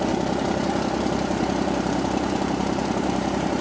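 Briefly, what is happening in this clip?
Cummins ISM inline-six diesel engine running, heard close up in the open engine bay.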